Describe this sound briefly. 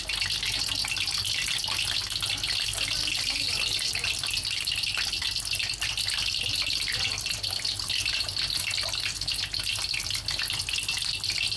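An egg frying in hot oil in a wok. A few scattered crackles and pops.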